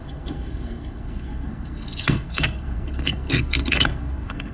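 A scatter of light metal clicks and clinks, starting about two seconds in, as the slide spring is fitted to a Bing carburettor during reassembly.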